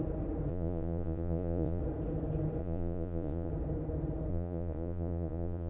water pipe inside old swimming pool, wind (outside) SW 19 km/h
Cerro Sombrero was founded in 1958 as a residential and services centre for the national Petroleum Company (ENAP) in Tierra del Fuego.